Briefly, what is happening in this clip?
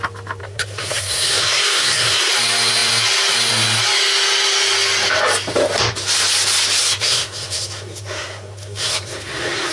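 Hand work on laminate boards and an aluminium rail.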